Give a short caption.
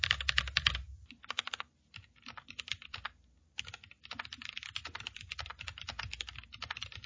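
Typing on a Glorious GMMK Pro mechanical keyboard: runs of rapid key clacks in bursts with short pauses between them.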